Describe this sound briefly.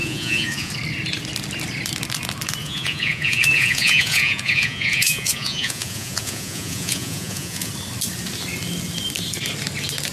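Small fire of dry twigs and leaves crackling with scattered sharp snaps, and dry sticks rustling as they are laid on it. Birds chirp in the background.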